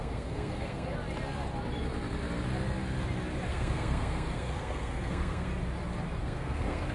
Desheng St., Luzhou Dist. - Traditional markets
New Taipei City, Taiwan